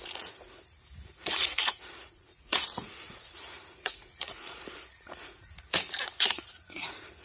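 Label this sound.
knocks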